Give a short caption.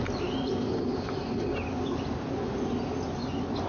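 Wild songbirds calling.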